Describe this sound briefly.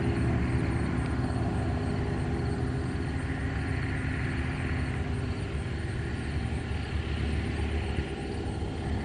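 Cessna 172's piston engine and propeller droning steadily as the plane approaches to land.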